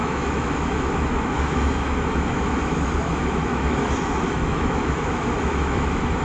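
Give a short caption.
JR Freight EH500 electric locomotive running with a steady drone and a deep rumble underneath as it slowly starts a heavy freight train away.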